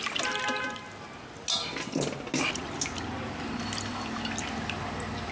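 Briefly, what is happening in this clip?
Water poured into a metal basin and splashing as hands wash raw quail carcasses in it, with drips and wet squishing of the birds.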